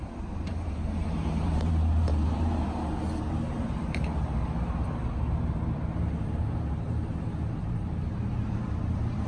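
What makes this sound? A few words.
traffic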